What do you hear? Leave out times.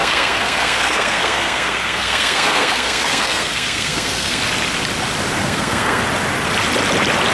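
Ocean surf.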